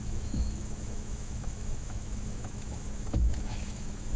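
Water and wind noise around a plastic sit-in kayak, with two dull knocks on the hull, one about half a second in and one about three and a half seconds in.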